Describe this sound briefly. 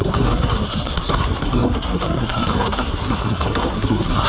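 Mountain bike ridden fast down a rough trail: wind buffets the microphone over a continuous rumble and rattle of tyres and frame on the ground.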